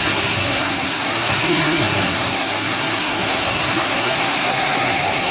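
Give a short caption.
Rebuilt 300 cubic-inch straight-six of a 1965 Mercury M100 pickup pulling the truck along at low speed.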